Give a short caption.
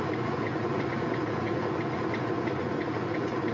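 Whirlpool direct-drive top-load washer running in its spin, a loud steady whir.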